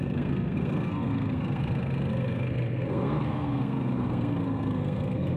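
A big pack of Honda Grom-style mini motorcycles idling together in a steady, loud drone of many small engines. About three seconds in, one engine is revved up and falls back to idle.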